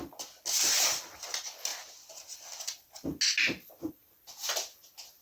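A dog-training clicker clicking in quick pairs, once about two and a half seconds in, marking the dog as it steps onto the foam block. A short scuffle of the dog's feet on the rug and mat comes about half a second in.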